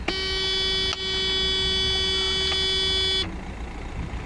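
Car horn of a 1983 Mercedes-Benz W123 200D giving one steady tone for about three seconds, with a short break about half a second in, over the low, even idle of its four-cylinder diesel engine.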